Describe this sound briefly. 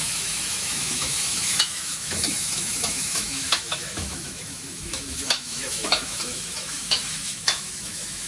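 Stir-frying in a steel wok over a gas burner: steady sizzling.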